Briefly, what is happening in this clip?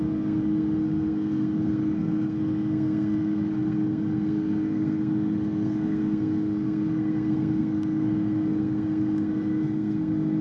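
Boeing 747-400 engines and airflow heard from inside the upper-deck cabin during the climb-out: a loud, steady drone with a thin, steady high whine above it.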